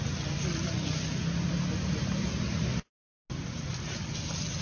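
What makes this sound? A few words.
background rumble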